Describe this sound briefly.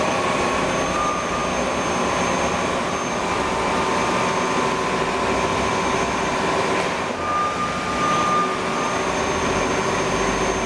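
Steady mechanical hum of shop machinery with several whining tones that drop out and come back a few times.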